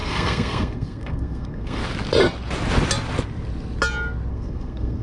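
Tissue paper rustling and crinkling as silver-plated tableware is unwrapped from a cardboard box. About three and a half seconds in there is a single sharp metallic clink with a short ring.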